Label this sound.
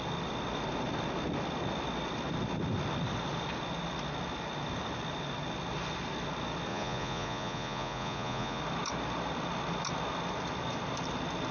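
background noise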